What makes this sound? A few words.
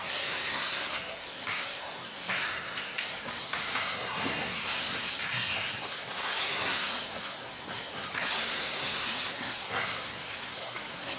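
pneumatic tool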